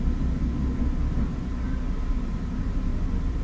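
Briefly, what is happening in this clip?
DR1000-series diesel railcar running slowly, heard from inside the car: a steady low rumble of the engine and the wheels on the rails.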